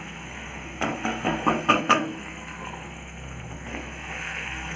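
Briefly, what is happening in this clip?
Metal spatula knocking and scraping against a metal kadai while stirring and tossing noodles.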